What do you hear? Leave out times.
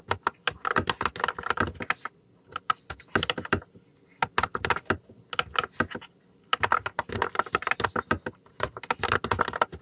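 Fast typing on a pink backlit mechanical keyboard.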